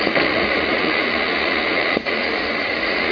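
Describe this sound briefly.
Shortwave static and hiss from a DSP SDR (Malachite clone) receiver in AM mode, tuned between weak stations on the 49-metre band.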